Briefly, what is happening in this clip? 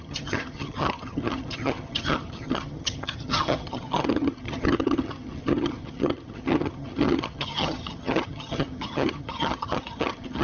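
Ice crunching between teeth.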